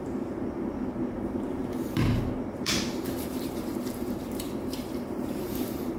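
Two sharp knocks a little under a second apart, the first with a dull thud, as a plastic bottle is handled and set down, over a faint steady room hum. Then faint rubbing of hands spreading the liquid.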